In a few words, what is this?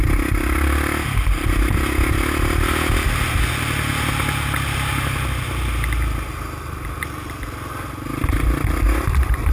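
ATV engine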